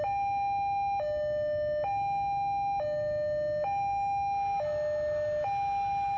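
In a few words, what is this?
crossing alarm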